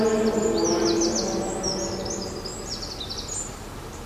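The held notes of a choral chant fade out over the first couple of seconds. Small songbirds chirp in quick high phrases until near the end.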